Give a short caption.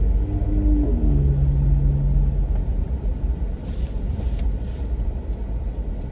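Car engine and road rumble heard from inside the cabin while driving slowly into a parking spot.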